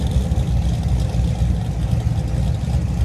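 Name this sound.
race car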